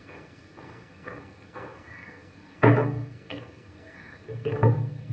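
Wooden rolling pin rolling out luchi dough on a stone board in soft repeated strokes, then a loud hard knock about three seconds in and a cluster of knocks near the end as the pin is set down and handled on the board.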